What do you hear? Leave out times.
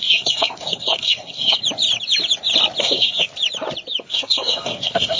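A brood of Aseel chicks peeping continuously in a dense chorus of high chirps.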